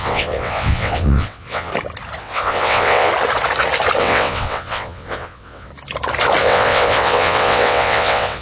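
Muddy water splashing and sloshing in a basin as a hand churns a plastic toy truck through it to wash off the mud, in two long bouts with a short pause between them.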